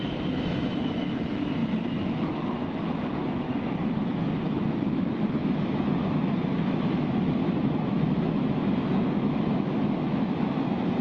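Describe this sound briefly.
EWS Class 66 diesel locomotive (a two-stroke V12) hauling a loaded stone train of hopper wagons past.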